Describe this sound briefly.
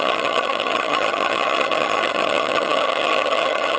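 Drift trike coasting fast downhill on asphalt: a steady rushing roar of its hard plastic rear wheels rolling on the road, mixed with wind noise.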